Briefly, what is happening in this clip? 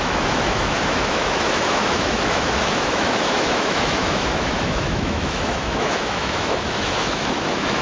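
Rough sea surf, with waves breaking and churning, and strong wind rushing over the microphone. It is a steady, even rush, with no engine note standing out.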